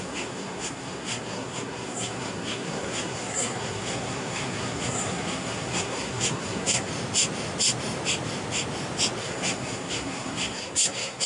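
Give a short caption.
Breath of fire (kapalabhati-style pranayama).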